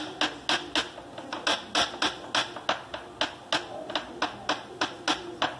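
Hand patting and pressing buckwheat-flour paratha dough flat on a greased polythene sheet: a run of quick, uneven pats, about three a second.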